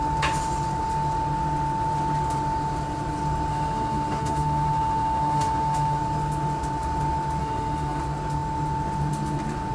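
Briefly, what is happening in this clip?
Electric fan motor running steadily: a constant high whine over a low hum. A few sharp metal clicks sound over it.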